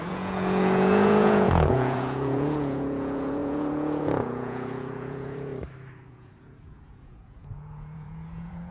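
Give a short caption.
BMW X6 M's twin-turbo V8 accelerating hard around a track: the pitch climbs and drops back at upshifts in three loud surges, with the sound cutting off suddenly between shots.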